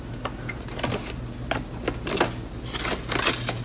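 Paper banknotes rustling and crinkling as cash is handled and tucked into a binder's cash envelope, heard as faint, irregular soft clicks and rustles.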